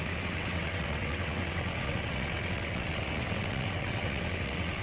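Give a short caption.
Mahindra Arjun Novo 605 DI-i 4WD tractor's diesel engine running steadily under load, driving a rotavator through wet paddy mud.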